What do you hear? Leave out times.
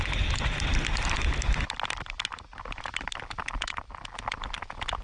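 Heavy rain crackling as dense drops on the camera and the river surface. For the first two-thirds this sits over the low rumble and rush of a bass boat running at speed, which cuts off abruptly, leaving only the rain.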